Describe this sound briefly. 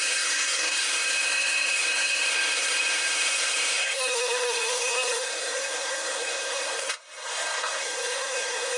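Vertical milling machine running with its cutter taking a light half-millimetre cut along the edge of a metal plate: a steady whine of several tones.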